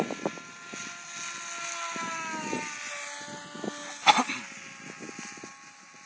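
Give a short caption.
Electric motor and propeller of a radio-controlled model plane whining overhead, the pitch drifting slowly down and up as it flies.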